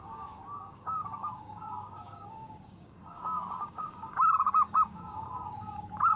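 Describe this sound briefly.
Zebra doves (perkutut) cooing.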